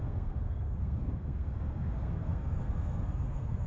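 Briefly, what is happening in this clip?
Freightliner M2 truck's Mercedes MBE900 diesel engine idling with a low, steady sound that holds level throughout.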